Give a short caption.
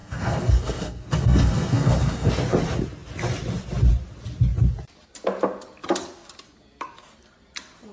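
Stainless steel pet bowls clanking and rattling in their wooden stand as a dog climbs into them and paws through water and ice cubes, giving scattered knocks, clinks and splashes.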